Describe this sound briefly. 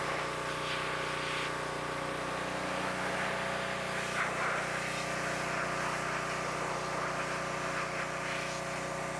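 Pressure washer running steadily, its high-pressure water jet hissing against a transmission case; the spray noise swells and fades as the jet sweeps across the casing over a constant machine hum.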